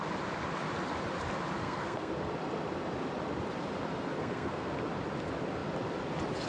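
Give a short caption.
Steady rushing of a shallow mountain creek flowing over stones.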